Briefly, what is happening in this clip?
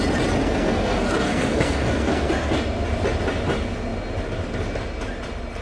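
Class 66 diesel locomotive running light engine, its two-stroke V12 diesel engine running with a steady low rumble and a faint high whine.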